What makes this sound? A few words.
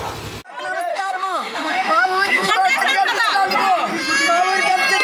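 woman's voice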